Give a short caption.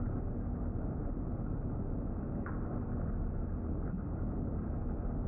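Metal lathe running under a turning cut: a loud, steady machine noise with a few faint ticks from chips.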